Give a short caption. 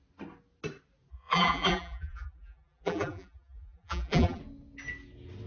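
Over-the-range microwave being used.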